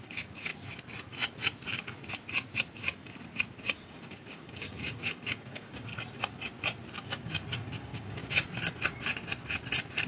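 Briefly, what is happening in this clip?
Small scissors snipping repeatedly as they cut fine fringe slits into a paper feather shape.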